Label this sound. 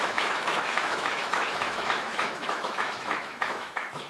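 applause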